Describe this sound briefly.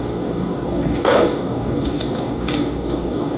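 Eating blue crab by hand.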